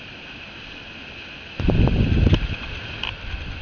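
Wind buffeting the microphone: a sudden loud low rumble about two seconds in that eases off but keeps gusting, over a faint steady outdoor hiss.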